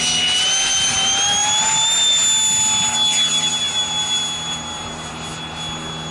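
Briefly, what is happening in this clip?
Electric ducted-fan RC jet (Tamjets TJ80SE fan driven by a Neu 1509/2Y motor) spooling up to full power for take-off.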